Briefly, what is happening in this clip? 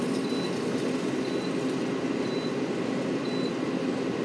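Steady, even rushing noise that does not change.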